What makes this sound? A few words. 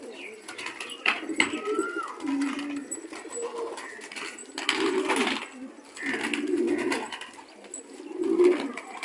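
pigeon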